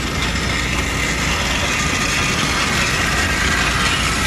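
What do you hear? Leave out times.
Bachmann HO-scale model steam locomotive running steadily around its track, a small electric motor and gear whirr with wheel noise, getting gradually a little louder.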